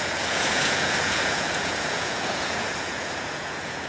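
Ocean surf washing on a beach: a steady, even rush of waves.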